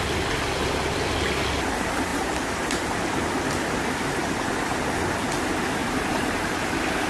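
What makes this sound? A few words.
stream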